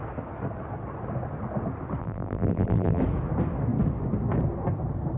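A thunderstorm: steady rain with thunder, starting suddenly and growing louder about two seconds in.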